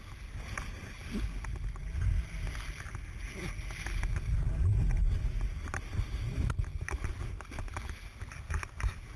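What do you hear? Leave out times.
Kiteboard ride over choppy sea, heard from a camera on the kite's control bar: uneven wind buffeting with rushing water and spray that swells and eases in surges, and scattered sharp knocks.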